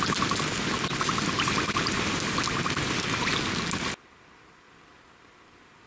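Small fire of paper, cardboard and dry leaves burning, with a steady hiss and scattered sharp crackles and pops. It cuts off abruptly about four seconds in.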